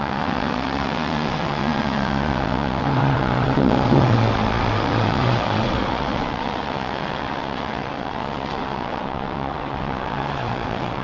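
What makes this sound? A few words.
truck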